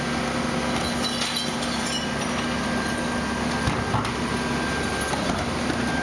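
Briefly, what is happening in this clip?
Rear-loader garbage truck running steadily at the curb.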